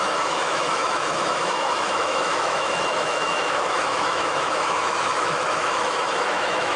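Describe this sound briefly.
Handheld hair dryer running steadily.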